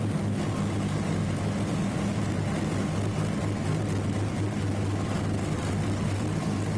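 Twin Rolls-Royce Griffon V12 aero engines of a modified pulling tractor running steadily at idle, a deep even drone with no revving.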